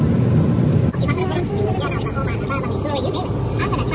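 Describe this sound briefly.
Steady low engine and road rumble inside a moving bus.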